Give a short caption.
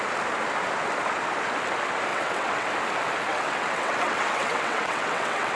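Shallow river rushing over rocks and boulders, a steady, even noise of flowing water.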